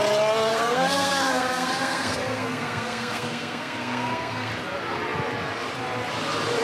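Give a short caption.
Formula 1 cars' 1.6-litre V6 turbo-hybrid engines passing one after another on a wet track.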